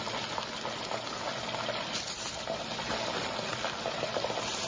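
Chicken patties frying in hot oil in a Fry Daddy deep fryer: a steady sizzling hiss with small crackles.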